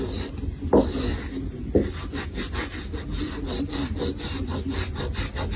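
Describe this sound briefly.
Chalk rubbing on paper in quick, repeated back-and-forth strokes as a thick line is drawn, faint.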